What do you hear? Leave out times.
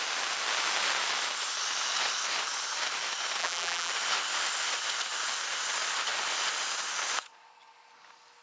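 Plasma cutter cutting a steel car wheel rim, going back over the cut to burn through the metal.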